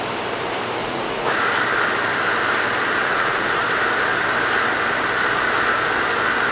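Loud, steady, harsh noise of unidentified origin, presented as an unexplained noise recorded during a ghost hunt; a higher, rasping layer joins about one and a half seconds in.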